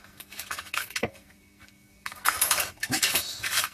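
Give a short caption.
Small metal screwdriver bits clinking and rattling against each other in several bursts as they are rummaged through by hand.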